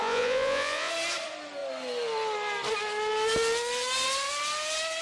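A motor vehicle's engine revving loudly. Its pitch rises, sinks about halfway through, then rises steadily again.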